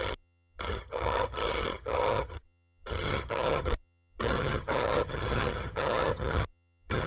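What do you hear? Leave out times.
Heavy, gasping breaths, in about seven short stretches, each cut off sharply into dead silence.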